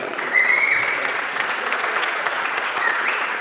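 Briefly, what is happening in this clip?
Audience applauding, with a few whistles, in response to a joke.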